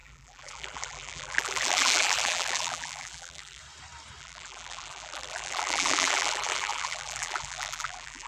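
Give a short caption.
Small sea waves lapping on a pebble beach.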